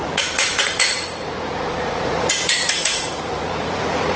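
Aluminized steel deck-oven gas burner being knocked against a hard surface in three quick runs of ringing metallic taps, shaking loose the debris clogging the burner.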